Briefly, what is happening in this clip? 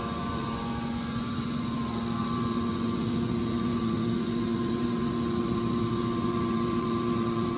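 The hydraulic power unit of a scrap-metal baler running: an electric motor driving the hydraulic pump, giving a steady hum with a few constant tones.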